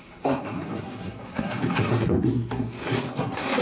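A large sheet of board scraping and rubbing as it is handled and moved. The noise comes in irregular strokes and is louder and denser in the second half.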